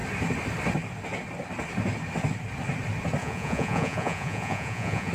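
Running noise of a moving train, heard from inside a carriage: a steady low rumble.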